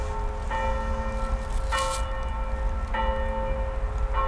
Soundscapes > Urban
Nothing. Evening and silence in the cemetery.
A moment of reflection at the cemetery and remembrance of those who have passed away Tascam DR680 Mk2 and two Audio-Technica U851 #0:00 - Church bells #0:50 - Silent